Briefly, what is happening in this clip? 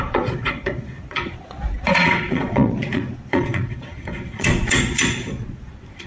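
Clicks and knocks of the orange clamping handles being turned and repositioned by hand to lock the steel door of an OCA bubble-removing autoclave. They come in irregular clusters, with a few louder knocks among them.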